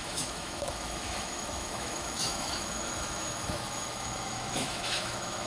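Steady background hum and hiss of a servo test bench, with a faint high-pitched whine and a few light clicks and knocks.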